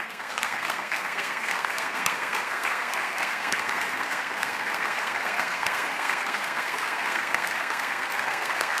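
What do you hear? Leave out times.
Audience applauding after a concert performance.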